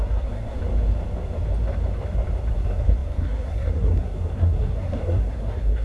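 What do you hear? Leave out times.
Running noise of a train heard from inside a passenger coach: a steady low rumble of wheels on track.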